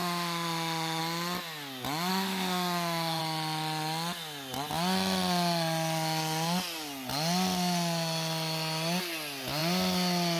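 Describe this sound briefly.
Husqvarna 281XP two-stroke chainsaw ripping a plank lengthwise at full throttle.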